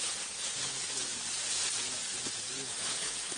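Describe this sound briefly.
Forest ambience: a steady high hiss with scattered rustles and crackles.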